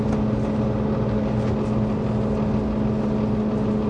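Steady machine hum with a strong low tone, with a few faint soft rustles as a bamboo sushi mat is pressed around a roll.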